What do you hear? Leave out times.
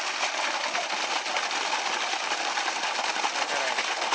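Heavy stream of water gushing steadily from a PVC irrigation pipe, splashing onto the grass and into a metal colander basin as raw chicken pieces are rinsed in it.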